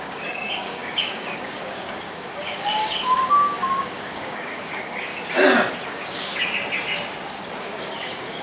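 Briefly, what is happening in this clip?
Asian glossy starlings calling: scattered sharp chirps and a short rising whistle.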